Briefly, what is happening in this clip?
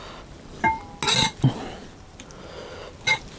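Metal ladle knocking against a glass serving bowl of dal.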